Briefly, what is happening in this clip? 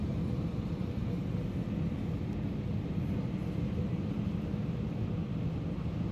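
Steady in-flight cabin noise of an Airbus A319, heard at a window seat over the wing: an even, low-pitched rush of jet engine and airflow noise with a faint steady hum.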